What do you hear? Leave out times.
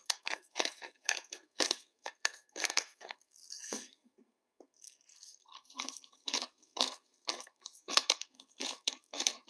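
Hand-twisted spice grinder grinding seasoning, a quick run of gritty crunching clicks.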